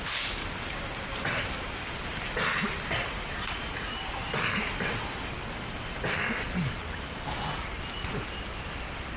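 A steady, high-pitched insect chorus drones throughout. About half a dozen brief rustles cut in over it, the first and loudest about half a second in.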